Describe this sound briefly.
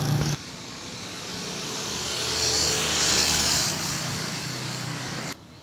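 Road traffic: a motor vehicle's engine runs steadily close by with a low hum. After a sudden cut, a vehicle passes, its tyre and engine noise swelling and fading.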